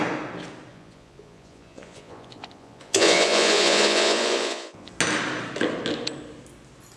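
Electric mixer grinder pulsed three times, grinding peanuts, sesame, roasted gram and soaked tamarind toward a chutney paste in its steel jar. Each burst starts suddenly as the motor switches on and tails off as the blade spins down; the middle run is the longest, about a second and a half.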